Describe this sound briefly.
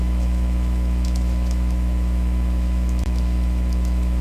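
Computer keyboard typing: scattered, faint key clicks over a steady low hum.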